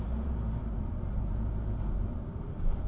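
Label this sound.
bus engine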